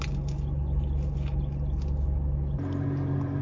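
A person biting and chewing a breakfast sandwich, with small clicks and mouth sounds, over a steady low hum inside a car. About two and a half seconds in, the hum shifts and a steady higher tone comes in.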